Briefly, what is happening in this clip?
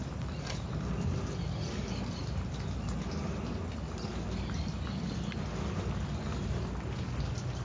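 Riverside outdoor ambience: a steady high-pitched insect drone over a low rumble.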